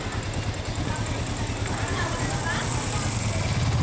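Motorcycle engine idling with a steady, pulsing low hum, with people's voices faint in the background.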